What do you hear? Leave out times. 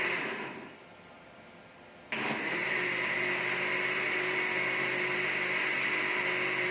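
Electric blender blending ripe papaya with milk into juice.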